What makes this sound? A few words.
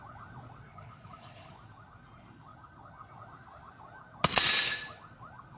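air rifle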